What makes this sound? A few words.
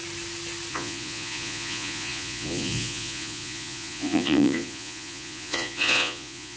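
frying food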